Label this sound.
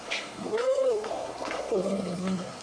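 cat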